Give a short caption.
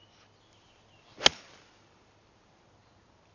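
A golf club striking the ball in a full swing.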